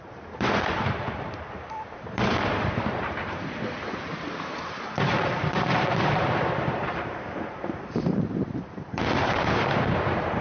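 Daytime fireworks: aerial shells bursting overhead in about five sharp, loud bangs, each followed by a long rolling echo that fades over a second or two, with smaller pops between.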